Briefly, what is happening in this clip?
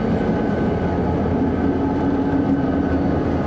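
Diesel locomotive engine running as the train approaches, growing slowly louder; the lead unit is an EMD GP40-2, with a turbocharged 16-cylinder engine.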